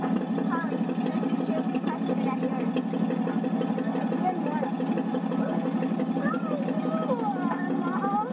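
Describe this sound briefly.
Tractor engine running steadily under load with a fast, even chug, and people's voices and a laugh over it.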